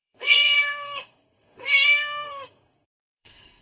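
A domestic cat meowing twice: two drawn-out, even-pitched meows of just under a second each, about half a second apart.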